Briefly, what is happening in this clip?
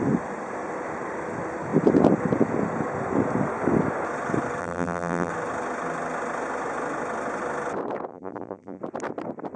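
Wind buffeting the camera's microphone.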